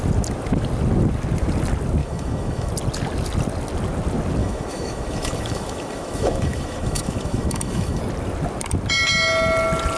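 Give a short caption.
Wind buffeting the microphone over shallow estuary water, with several splashes as a man wades and works a fishing net through the water and mud.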